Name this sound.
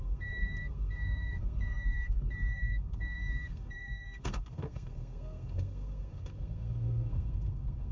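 car chime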